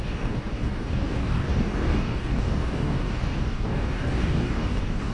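Steady wind rush over the microphone with motorcycle engine and tyre noise, ridden at road speed.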